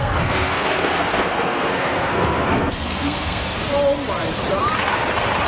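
Thunderstorm: a steady wash of rain with a low thunder rumble, and people's voices calling out now and then.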